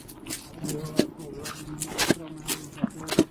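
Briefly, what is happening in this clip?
Footsteps of several walkers crunching on a packed-snow and icy path, a quick irregular run of short crunches, with low indistinct talk under them.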